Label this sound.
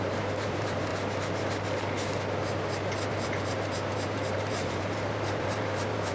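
pencil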